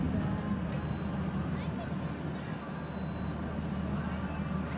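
A steady low mechanical hum, like a running engine, with indistinct voices in the background.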